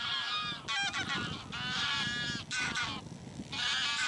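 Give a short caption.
A flock of geese honking, many overlapping calls.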